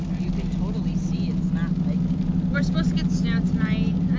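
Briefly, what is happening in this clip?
Steady low drone of a Jeep's engine and tyres at highway speed on a wet road, heard from inside the cabin, with voices talking over it at times.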